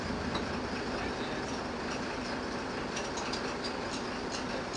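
Steady low rumble and hiss inside a standing railway carriage, with a few faint light clicks in the second half.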